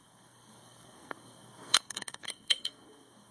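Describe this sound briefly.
Pet rat eating pancake off a plate: scattered small sharp clicks and taps.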